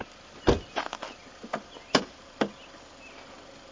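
A car's hood being opened: a string of sharp knocks and clunks, about six in the first three seconds. The loudest is a deep thud a little under a second in, and a sharp crack follows just after two seconds.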